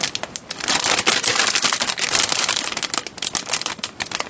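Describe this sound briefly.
Clear plastic bags crinkling as bagged plastic model-kit runners are handled and shifted, with sharp clicks and rattles of the hard plastic parts. The noise comes in stretches with a few short pauses.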